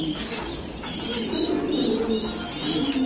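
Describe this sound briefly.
Pigeons cooing in repeated low, warbling phrases, over a steady run of high, thin squeaks from squabs begging as they are fed.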